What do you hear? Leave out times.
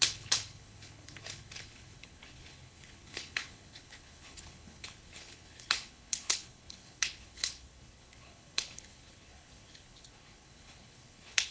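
A kitten batting and tugging at a sneaker's shoelaces: scattered light clicks and taps at irregular intervals, over a steady low hum.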